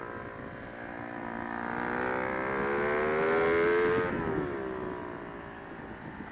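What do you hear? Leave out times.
Honda Sonic 125 motorcycle with a swapped-in 150cc engine, revving hard at speed.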